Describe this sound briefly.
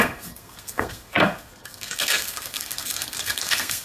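Moonology Oracle card deck being hand-shuffled: cards sliding and rustling.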